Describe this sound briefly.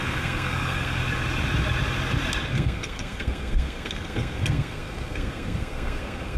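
Honda CBR650F inline-four motorcycle engine running under way, with wind noise on the microphone.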